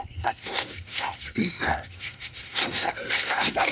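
Rustling and scraping in dry leaves and vines along a chain-link fence while a snapping turtle is worked free, under quiet talking.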